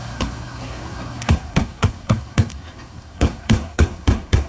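Quick, sharp strikes on the motorhome's wooden sidewall paneling, in two runs of about four a second starting about one and a half seconds in, over a steady low hum.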